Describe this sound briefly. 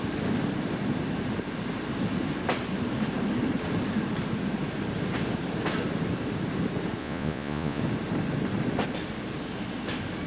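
Passenger train running along the track, heard from a carriage window.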